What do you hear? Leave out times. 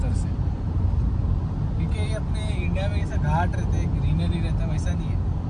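Steady low road and engine rumble inside a Toyota SUV cruising at highway speed, about 118 km/h, under a man's talking.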